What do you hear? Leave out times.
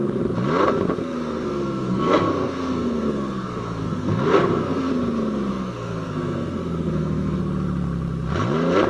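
2007 Ford Mustang's 4.0-litre V6 running through straight pipes cut off just after the catalytic converters. It idles steadily.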